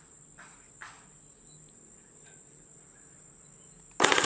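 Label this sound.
gel blaster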